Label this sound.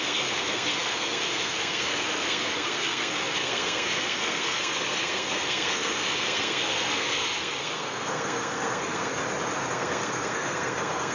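engine room machinery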